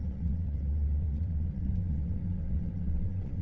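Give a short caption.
A car being driven on an asphalt road, heard from inside: a steady low rumble of engine and tyres.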